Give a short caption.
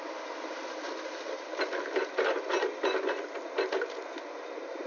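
JCB tracked hydraulic excavator running steadily as it digs mud.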